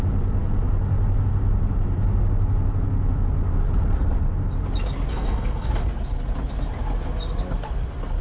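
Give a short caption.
A vehicle driving, heard from on board.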